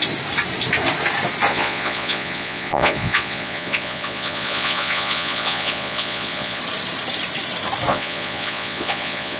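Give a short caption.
Vegetable leaves sizzling in a pan over a wood fire as they are stirred.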